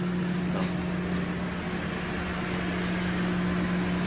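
Steady machine hum holding one constant pitch, with a low rumble underneath.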